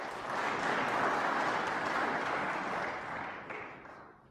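Audience applauding. It starts suddenly, holds for a few seconds, then dies away towards the end.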